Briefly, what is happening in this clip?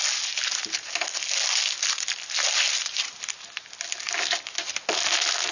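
Floam slime (Parakeet Slimes' Froyo Floam) being squeezed, folded and pulled apart by hand, its foam beads giving irregular crunches and crackles.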